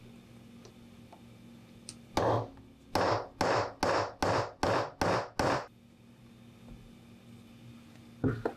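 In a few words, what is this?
hammer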